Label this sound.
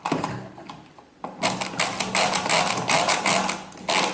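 mechanical calculator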